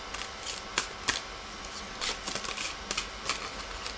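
Oracle and tarot cards being handled, with about ten irregular light clicks and snaps of card stock.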